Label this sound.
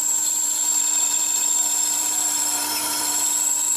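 bandsaw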